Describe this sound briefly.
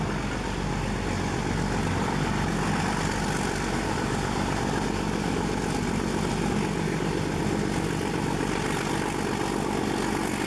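YDM4 metre-gauge diesel locomotive running as it approaches and passes close by.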